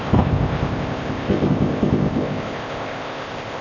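Floodwater from a swollen river rushing steadily over a weir and pouring out of a sluice outlet. The river is running high after heavy rain.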